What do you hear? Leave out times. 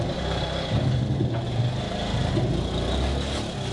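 Small motorcycle engine running steadily at low revs as the bike rolls slowly forward.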